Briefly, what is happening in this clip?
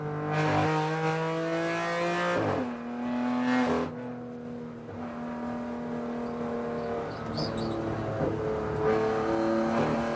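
BMW M4 GT4 race car's twin-turbo straight-six heard from inside the cockpit at full throttle.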